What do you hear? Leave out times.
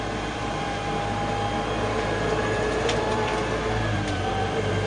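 Bissell BGCC28 wide-area commercial vacuum, a fan-first machine, running steadily as it is pushed and pulled over carpet, with a low hum and a few steady motor tones.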